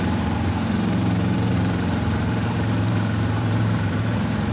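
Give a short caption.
Engine of a homemade pivoting-axle all-terrain vehicle running steadily under way through a bog, heard from on board.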